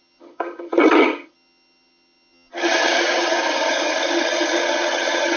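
A brief wooden knock and rattle, then a corded electric hand drill starts about two and a half seconds in and runs steadily at constant speed in a homemade drill-press stand.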